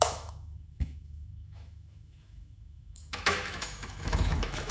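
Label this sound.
clicks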